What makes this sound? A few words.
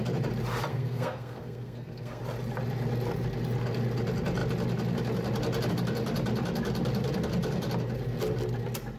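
drill press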